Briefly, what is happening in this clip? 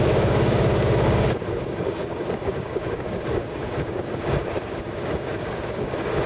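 A boat's engine running steadily underway, heard from on board.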